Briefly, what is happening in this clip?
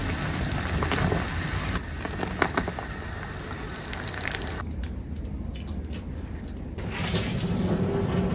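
Kitchen prep sounds.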